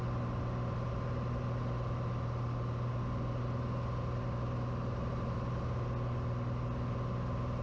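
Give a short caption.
Cessna 182T's six-cylinder Lycoming engine and propeller droning steadily, heard inside the cabin.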